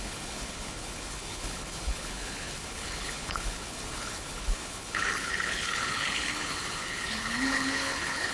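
High-pitched whine of a brushless RC speedboat motor (Skytech H101 with a Feilun FT009 propeller), starting suddenly about halfway through and holding steady as the boat runs away across the water, with a lower tone under it that rises a little near the end. Before it, only a low rumble and a few knocks.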